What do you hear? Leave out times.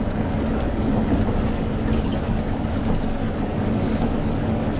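Steady drone of a Hino RK coach's engine and tyres at highway speed, heard from inside the cabin.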